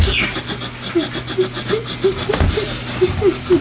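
A coloured pencil rubbing back and forth on a workbook page in quiet, even strokes. There is a single knock about two and a half seconds in, and a run of faint short squeaks through the second half.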